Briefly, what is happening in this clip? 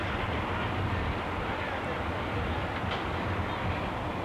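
Ex-military cargo truck driving past, its engine giving a steady low rumble.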